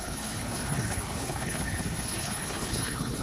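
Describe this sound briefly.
Mil Mi-8-family twin-turbine helicopter running on the ground with its rotors turning: a steady low rotor drone under a high, even turbine whine.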